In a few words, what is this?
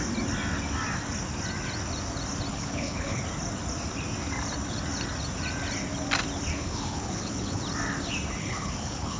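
insects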